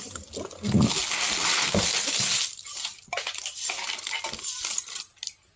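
Rustling and handling noise with a few soft knocks as an aluminium drinks can is turned over in the hands; it dies down to faint ticks about halfway through.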